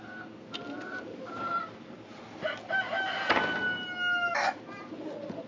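Rooster crowing once, a long call of a second and a half or more, after a few short clucking notes. A couple of sharp knocks fall around the crow.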